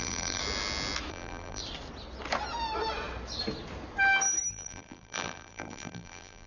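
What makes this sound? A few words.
buzzer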